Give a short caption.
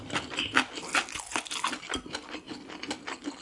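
A person chewing and crunching food close to the microphone, a dense run of small crisp crunches and clicks.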